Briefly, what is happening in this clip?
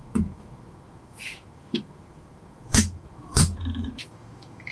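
Small plastic building bricks clicking and snapping together as pieces are pressed on by hand: about twenty sharp, separate clicks at irregular intervals.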